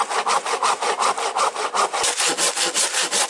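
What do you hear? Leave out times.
Hand saw cutting through a fallen, mossy log with quick back-and-forth strokes.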